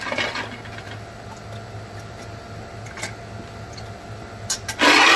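A man drinking from a glass mug: a short breath as he starts, the gulps too faint to stand out, then two loud breathy exhales near the end as he comes off the drink.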